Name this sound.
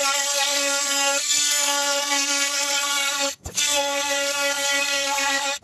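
multi-tool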